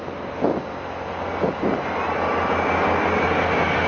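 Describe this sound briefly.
Mobile reload conveyor running, its 70 HP Yanmar liquid-cooled diesel engine giving a steady drone while dirt pours into the hopper and rides up the feed belt.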